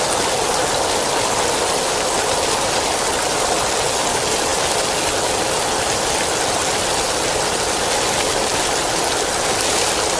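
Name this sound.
rain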